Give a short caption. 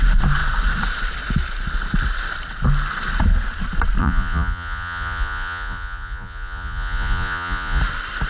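Wind buffeting and water slapping against a camera held just above the sea at a sailing yacht's bow.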